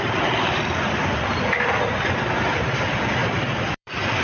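Steady road traffic noise, with a low hum under it. It drops out to silence for an instant about four seconds in.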